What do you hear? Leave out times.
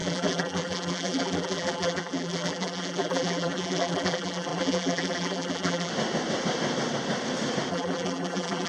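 Freight car rolling along the rails, heard from aboard the moving train: a loud, steady rolling noise of wheels on track mixed with rushing air, with scattered faint clicks.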